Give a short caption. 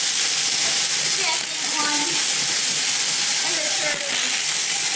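Indistinct talking, with no clear words, over a steady loud hiss.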